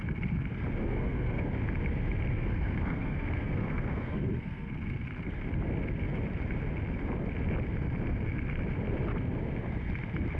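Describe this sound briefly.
Mountain bike being ridden on a dirt trail: wind buffets the microphone while the tyres run over the ground and the bike rattles and clicks over bumps.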